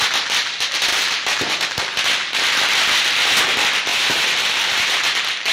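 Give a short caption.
Firecrackers going off in a rapid, dense crackle of many sharp pops running together.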